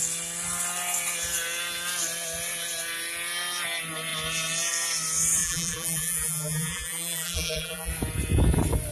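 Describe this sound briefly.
Tamamoto backpack two-stroke brush cutter running under load as it mows through tall grass, its engine note wavering up and down. Bursts of high hissing come through.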